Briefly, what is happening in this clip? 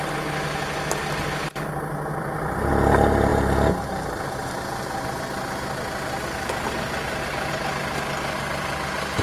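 Mitsubishi Colt Diesel dump truck's diesel engine running under load.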